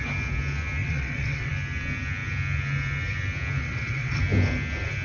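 Steady electrical buzz with a low hum underneath, unchanging throughout.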